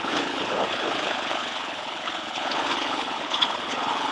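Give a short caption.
Dirt bike running while ridden along a rough, rocky track.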